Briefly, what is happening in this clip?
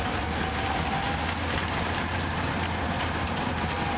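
Tour vehicle's engine running steadily as it drives along a rough dirt road, with a heavy low drone and occasional knocks from the bumps.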